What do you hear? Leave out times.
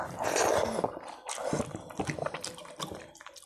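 Close-miked mouth sounds of someone eating rice and fish curry by hand: wet chewing and lip smacks in quick, irregular clicks.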